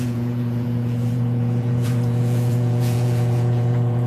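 Steady low electrical hum made of several even tones, with a few faint clicks about two and three seconds in.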